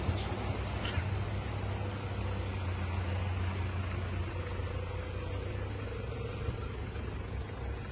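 4x4 vehicles, a snorkel-fitted pickup among them, with engines running as they wade through deep floodwater: a steady low engine hum under the rush and slosh of water.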